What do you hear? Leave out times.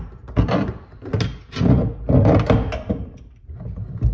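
Hand-handling noise from a kitchen faucet's side sprayer and its braided hose: clicks, taps and rattles against the sink deck and fittings.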